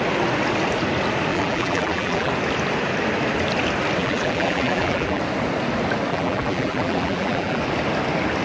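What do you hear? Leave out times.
Shallow river rushing over rocks: a steady, even rush of water.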